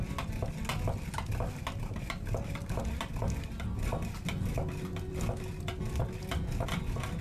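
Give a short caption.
Push-down spiral whisk beating raw eggs in a glass bowl: the metal spiral clicks and rattles against the glass in a quick, steady run of strokes with a wet sloshing underneath.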